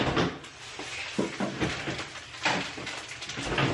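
Groceries being put away into an open refrigerator: packaging rustles and items knock against the shelves and door bins, with a few sharper knocks spread through.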